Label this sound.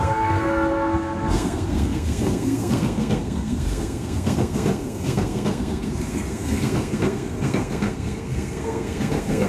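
subway train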